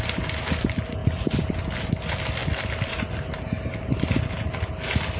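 Handling noises: irregular soft knocks and rustles as clothing and packaging are moved about, over a steady faint hum.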